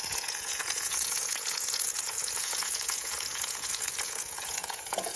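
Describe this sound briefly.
Burgers sizzling in a frying pan set straight over a wood fire, a steady frying hiss with frequent sharp crackles and pops.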